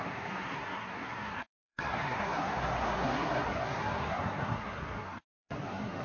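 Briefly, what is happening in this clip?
Road traffic: cars passing on a street, the noise swelling and easing.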